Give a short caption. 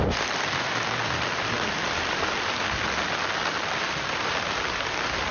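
Steady outdoor hiss while a crowd stands silent.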